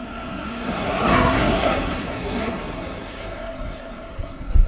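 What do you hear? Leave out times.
A DB class 232 'Ludmilla' diesel locomotive passes through the station at speed.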